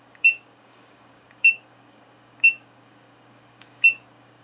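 GoPro HD Hero 2 camera with LCD BacPac giving four short, high beeps about a second apart, one for each button press as the settings menu steps from one item to the next.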